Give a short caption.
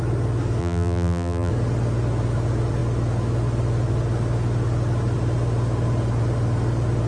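Steady low drone of a 1982 Cessna P210N's turbocharged six-cylinder Continental engine and propeller in flight, heard inside the cockpit, unchanging throughout.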